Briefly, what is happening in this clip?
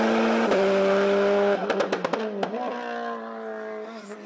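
Race car engine running hard through the gears, its pitch gliding up and stepping with each shift.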